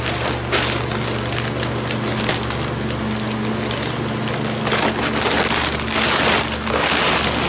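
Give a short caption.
Clear plastic shirt packaging bag crinkling as it is handled and opened.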